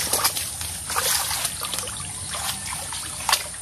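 Splashing and trickling of shallow muddy stream water as people wade and grope with their hands in the mud for freshwater mussels: irregular small splashes, with a sharper splash about three and a half seconds in.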